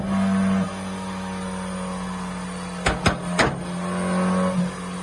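BMW Z4 20i's turbocharged four-cylinder running on a chassis dyno through a valved cat-back exhaust with catless downpipes, its drone holding a steady pitch. Sharp exhaust pops cut through it: one at the start, three in quick succession about three seconds in, and one more near the end.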